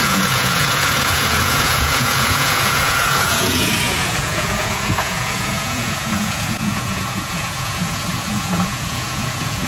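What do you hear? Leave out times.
Mackerel fillets and eggplant wedges sizzling steadily in a frying pan.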